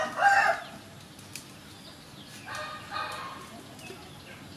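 A rooster crowing, its high call ending within the first second, followed by a fainter second call about three seconds in.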